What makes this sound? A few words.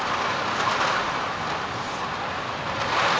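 rain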